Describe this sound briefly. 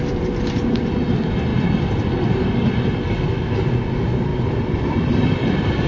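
Double-deck InterCity passenger train rolling past at close range.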